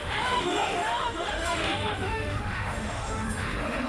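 A crowd of people talking over one another in the street, with several voices at once and no single clear speaker.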